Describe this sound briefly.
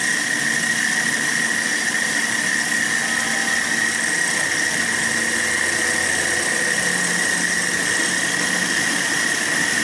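Homemade lathe milling attachment running, its motor-driven end mill cutting into a metal bar held in the lathe chuck: a steady high whine over even machine noise.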